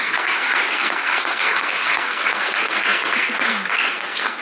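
Audience applauding: many hands clapping in a dense patter, with individual sharp claps standing out.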